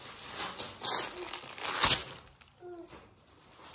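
Rustling and crinkling of a shopping bag and grocery packaging as items are taken out, in two short bursts about a second apart, with a brief murmured voice near the end.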